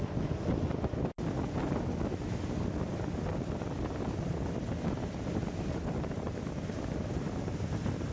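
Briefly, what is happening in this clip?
Passenger express boat under way at speed: steady engine rumble under rushing water from the wake, with heavy wind buffeting on the microphone.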